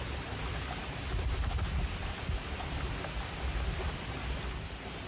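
Steady rain falling, with a low rumble of distant thunder that swells about one and a half seconds in and dies away toward the end.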